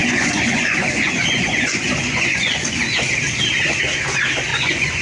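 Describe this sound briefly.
A large flock of broiler chickens in a poultry shed calling all at once, a dense, continuous chatter of many overlapping short calls.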